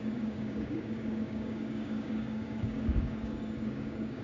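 Steady low mechanical hum of a machine running in the room, with a few soft knocks and light handling of a paper leaflet in the middle.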